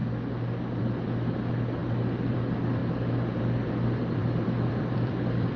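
Steady low hum with an even hiss over it, unchanging throughout: the background noise of the recording.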